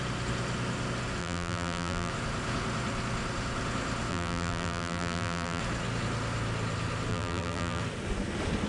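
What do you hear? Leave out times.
Fishing boat's engine running steadily, a low hum with wind and water noise over it.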